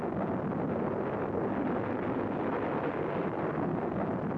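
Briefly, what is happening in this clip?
Saturn IB rocket's eight first-stage engines firing at launch.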